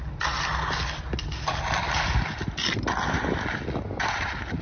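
Concrete rakes scraping through wet concrete in repeated strokes about a second apart, over the low steady rumble of a concrete mixer truck running.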